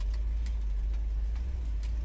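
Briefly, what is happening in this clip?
1965 Chevrolet dually pickup's engine running as the truck drives over a rough dirt track, heard from inside the cab.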